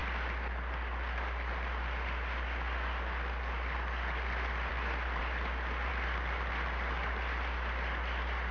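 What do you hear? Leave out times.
A banquet audience applauding, a steady even clapping that breaks out right after the toast is proposed and keeps going, over a low steady hum in the old broadcast recording.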